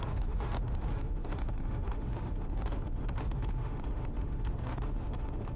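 Car's engine and road rumble as picked up by a dashboard camera inside the cabin: a loud, steady low drone with frequent crackles and rattles.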